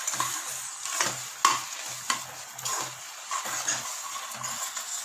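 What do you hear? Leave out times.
Steel spoon stirring thick sweet pongal in an aluminium pressure cooker pot, with irregular scrapes and knocks against the pot over a steady hiss.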